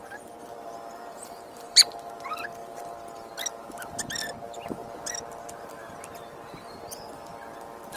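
Small stones and shells clicking and scraping as hands pick through them on a rocky shore, in scattered short ticks with a sharp click about two seconds in, over a faint steady hum.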